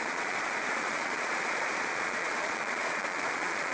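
Steady shortwave static hiss from a Perseus SDR receiver in synchronous AM mode, tuned to a weak pirate station on 3275.9 kHz. The noise is cut off sharply above about 2.5 kHz by the receiver's filter, and no programme audio can be made out through it.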